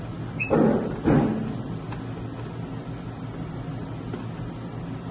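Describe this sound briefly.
Hex key turning a screw in the stainless steel top plate of a Belgian waffle maker: small metal ticks and a brief squeak.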